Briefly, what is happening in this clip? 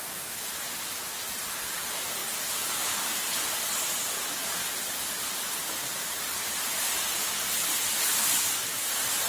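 Thunderstorm.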